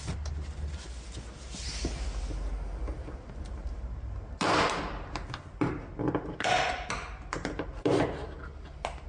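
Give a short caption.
Hand work on a car's steel body panel: rubbing, scattered clicks and knocks as the paint is wiped and a glue tab for paintless dent repair is set in place. A steady low hum runs underneath.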